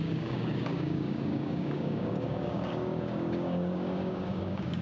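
A motor vehicle's engine runs steadily close by, its pitch rising slightly about three to four seconds in.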